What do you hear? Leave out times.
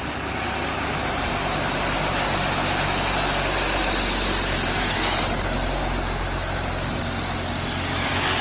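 Heavy road traffic, mostly trucks: engines running, with tyre and road noise that swells as trucks pass.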